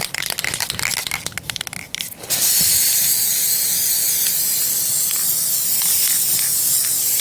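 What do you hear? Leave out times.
Aerosol can of Krylon 1311 matte spray.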